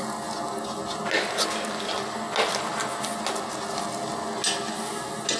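Metal kitchen utensils clinking as a spoon works in a fine-mesh chinois strainer held over a stainless saucepan: four or five sharp clinks about a second apart, the first the loudest, over a low steady hum.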